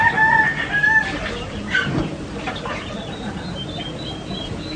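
A rooster crowing once, a call of about a second and a half near the start, with faint high chirps of small birds later on and a few soft knocks and rustles of handling.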